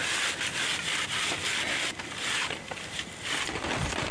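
Hands brushing and wiping across a bushcraft table of wooden sticks, clearing it off: repeated rubbing strokes over the slats, about four a second, growing quieter after about two seconds.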